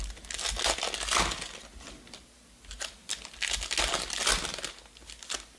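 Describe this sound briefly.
Plastic trading-card pack wrappers crinkling and tearing as packs are opened one after another, with cards handled in between.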